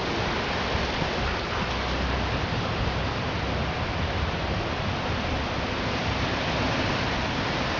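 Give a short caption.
Steady hiss of rain and running water.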